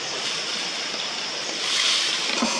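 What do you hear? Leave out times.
Outdoor ambience: a steady high hiss.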